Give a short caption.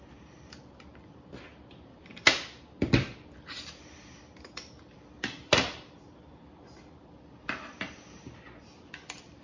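3D-printed plastic parts and 608 ball bearings being handled and fitted together on a tabletop: scattered clicks and taps.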